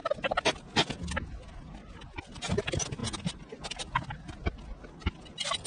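Sped-up sound of carpentry work: a rapid, irregular jumble of clicks, knocks and scrapes from wood, tools and footsteps, blurred together by the time-lapse.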